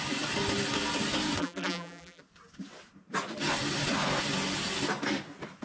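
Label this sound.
sewing machine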